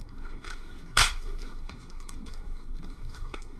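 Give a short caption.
Hands unpacking a box of trading cards: cardboard and plastic wrapping tearing and rustling, with many short clicks and taps as cards and hard card cases are picked up and set down, some in quick clusters.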